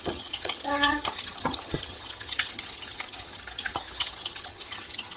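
Slices of luncheon meat sizzling and crackling in hot oil in a frying pan, a steady dense spatter of small pops.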